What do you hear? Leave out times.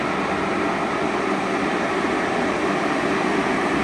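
CFR class 40 electric locomotive hauling a passenger train slowly past.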